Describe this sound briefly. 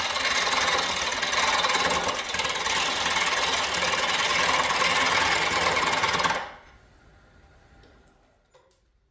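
A gouge cutting the side of an off-centre Nargusta wood scoop blank spinning on a wood lathe: a loud, steady hiss of shavings coming off. The cut is interrupted because the sides are not yet round.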